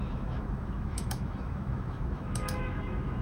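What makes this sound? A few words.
computer mouse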